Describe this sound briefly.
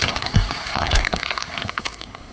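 A person plunging into a swimming pool.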